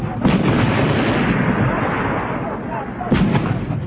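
Battle sounds: continuous heavy gunfire and artillery, with sharp blasts just under half a second in and, loudest, a little past three seconds in.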